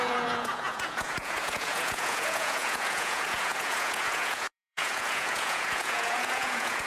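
Studio audience and panel applauding in a steady, dense wash of clapping. The sound drops out completely for an instant about four seconds in.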